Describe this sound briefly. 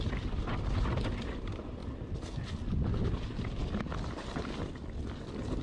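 Wind buffeting the microphone and mountain bike tyres rolling fast over a dirt trail, with frequent short clattering knocks from the bike over bumps.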